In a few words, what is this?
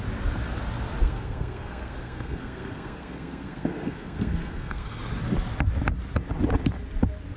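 traffic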